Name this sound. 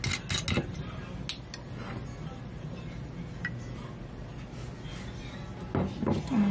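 ice in glass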